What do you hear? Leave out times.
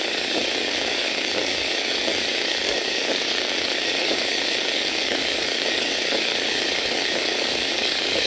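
Lego Technic walking robot's small electric motor and plastic gear train running steadily, a dense even rattle of gear teeth meshing as the linkage legs step.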